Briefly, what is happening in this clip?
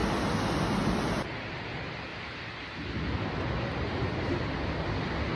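Steady rain, an even hiss.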